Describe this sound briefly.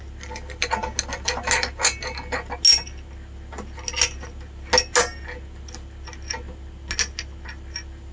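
Scattered metal clicks and taps from a bicycle headset press and anodized headset cups being handled and set in place in the head tube before pressing.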